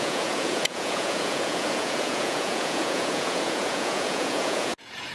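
Steady rushing of a flowing jungle stream, cutting off suddenly near the end.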